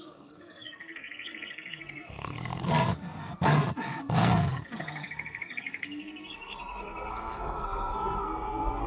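Added jungle soundscape: birds chirping and trilling, broken by three loud big-cat roars about two and a half to four and a half seconds in.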